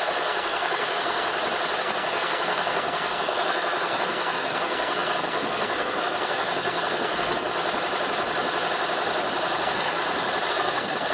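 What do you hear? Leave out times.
Kubota ARN460 combine running steadily at working speed while its unloading auger pours threshed rice grain into a wooden truck box: a loud, unbroken machine drone mixed with the rushing hiss of falling grain.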